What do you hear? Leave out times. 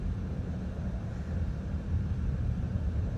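Steady low rumble of outdoor background noise.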